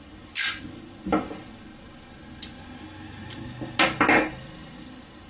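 Clear adhesive tape pulled off its roll with a short rasp about half a second in, followed by softer handling, then scissors snipping the tape twice in quick succession.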